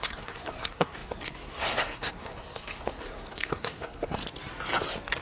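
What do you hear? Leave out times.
Close-up eating sounds: wet chewing and smacking of soft, gelatinous stewed goat-leg skin, with many irregular sticky clicks as pieces are bitten and pulled apart.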